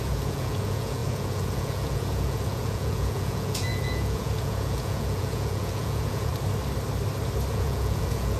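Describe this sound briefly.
Onions frying gently in oil in a pot over a gas burner, under a steady low hum.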